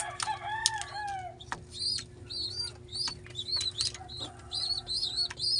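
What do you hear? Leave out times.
Pigeon squab begging in a nest box.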